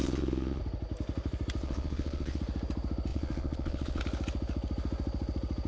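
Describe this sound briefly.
Dirt bike engine running at low revs through the whole stretch.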